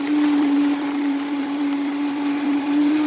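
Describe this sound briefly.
Vitamix countertop blender motor running, blending ice with the lime-and-tequila mix into a frozen margarita slush.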